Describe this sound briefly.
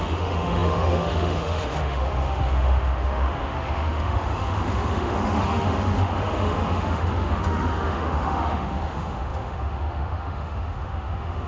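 Road traffic going by steadily.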